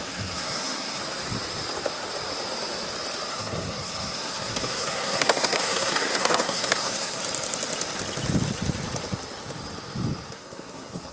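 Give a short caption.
Gauge 1 live-steam model train running past: wheels rolling over the track.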